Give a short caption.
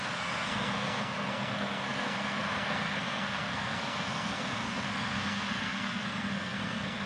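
John Deere X9 combine harvester working in wheat: a steady drone of its engine and threshing machinery, a low hum under a broad rush.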